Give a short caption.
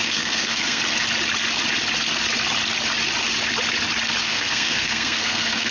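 Water-and-vinegar flush water trickling and splashing steadily from a Yamaha outboard's cooling system, with a steady low hum underneath.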